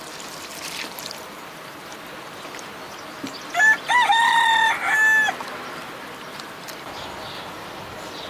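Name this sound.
rooster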